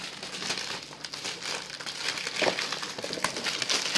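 Plastic shrink-wrap crinkling and crackling as it is pulled and handled around a brick of cardboard booster boxes, in an irregular run of crisp little crackles.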